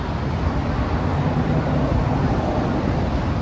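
Steady low rumble of road traffic on the bridge's car roadway, with no single event standing out.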